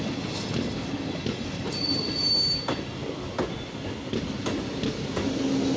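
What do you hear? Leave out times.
Passenger train coaches rolling slowly past close by, wheels clacking unevenly over the rail joints.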